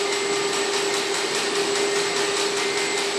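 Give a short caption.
Steady whine of a scale RC Terex crawler excavator's hydraulic pump running as the model digs, one constant tone over a hiss, with faint regular beeping at times.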